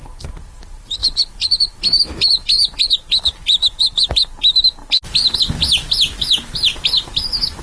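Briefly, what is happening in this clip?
Quail chick peeping.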